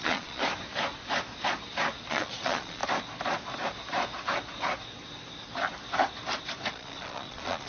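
Hands scrubbing a golden retriever puppy's wet, lathered fur, short rubbing strokes about three a second, with a pause a little past the middle before the strokes return more sparsely.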